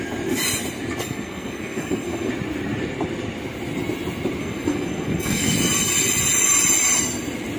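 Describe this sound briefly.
KAI Commuter 6000-series electric commuter train (KRL) running past on the track: a steady rumble of wheels on rail, with high-pitched wheel squeal coming and going in several spells.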